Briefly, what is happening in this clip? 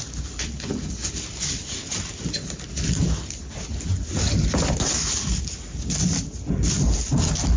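Tissue paper crinkling, rustling and tearing as gloved hands handle it and smooth it onto a glue-coated board, in short irregular bursts.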